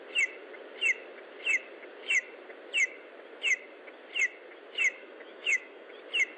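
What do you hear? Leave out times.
A lesser spotted eagle chick calling over and over.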